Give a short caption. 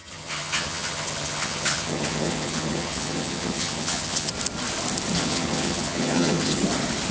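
Steady rain falling.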